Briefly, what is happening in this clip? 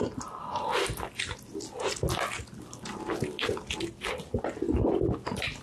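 Close-miked biting and chewing of crispy fried chicken: irregular crunches and crackles of the breading.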